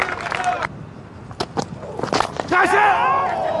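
A cricket bat striking the ball once, a single sharp crack about two and a half seconds in, with faint crowd voices around it.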